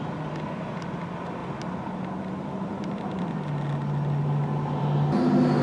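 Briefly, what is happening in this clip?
Street traffic.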